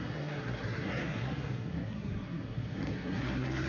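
Quad ATV engines running and revving as several ATVs race on a dirt track in an indoor arena, the engine note rising near the end.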